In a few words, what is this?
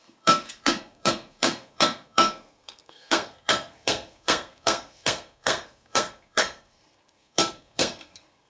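hammer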